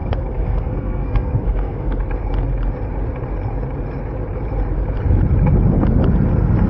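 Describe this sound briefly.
Wind rushing over the microphone of a handlebar-mounted action camera on a moving mountain bike, with light ticks and rattles.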